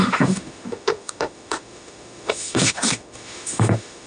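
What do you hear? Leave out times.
Hands working a strip of half-inch double-sided tape onto cardstock over a cutting mat.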